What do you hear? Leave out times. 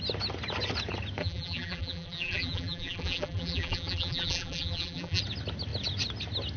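A group of baby chicks peeping continuously: rapid, high, thin cheeps, each sliding down in pitch.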